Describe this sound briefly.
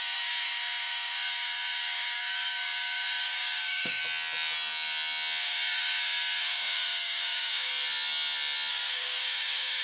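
Small electric hair trimmer buzzing steadily as its blades shear the fuzzy hair head of a pike streamer held in a fly-tying vise, with a few faint ticks along the way.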